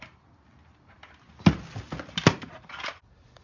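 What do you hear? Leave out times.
Scattered clicks and knocks.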